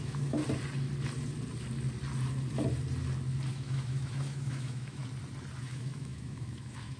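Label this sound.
frying food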